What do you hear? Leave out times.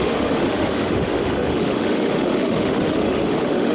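Steady roar of ocean surf and wind at the water's edge, with a few faint ticks late on.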